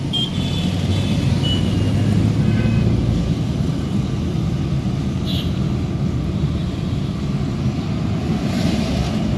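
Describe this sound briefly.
Road traffic heard from inside a moving car: a steady low rumble of engine and tyre noise, with scattered vehicle horn toots.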